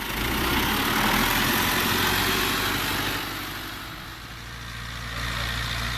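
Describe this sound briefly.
Fiat 640 tractor's four-cylinder diesel engine running steadily as it works a front blade pushing sand.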